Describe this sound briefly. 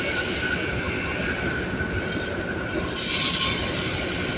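Diesel locomotive running slowly into a station, its rumble growing louder as it nears.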